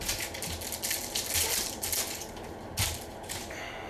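Foil trading-card pack wrapper crinkling and crackling as it is torn open and the cards are pulled out, with one sharp tap about two and a half seconds in.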